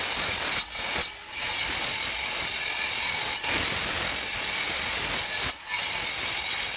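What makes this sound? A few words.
angle grinder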